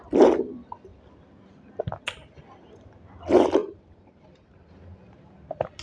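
Close-up eating sounds of yogurt-soaked dahi bhalla eaten by hand: two loud wet slurps about three seconds apart, with small lip smacks and squelches between.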